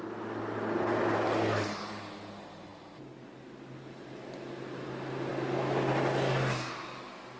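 Audi R8 Spyder's V10 engine and tyres as the car drives past twice: each pass grows louder, peaks and falls away quickly, once about one and a half seconds in and again near the end.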